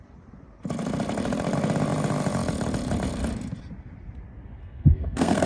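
A small model-aircraft combustion engine starts about half a second in and runs with a fast, loud buzz, then dies away about three seconds later; after a single knock it starts again just before the end and runs on.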